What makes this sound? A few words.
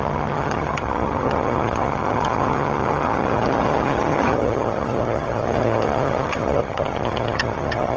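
road traffic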